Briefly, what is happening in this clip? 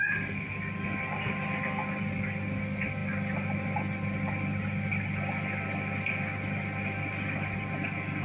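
Reef aquarium equipment, its pumps and light fixture, giving a steady electrical hum with a few faint clicks and knocks.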